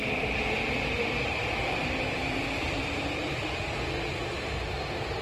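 A Tokyu 2020-series electric train pulls out of the station: a low rumble under motor tones that slowly rise in pitch.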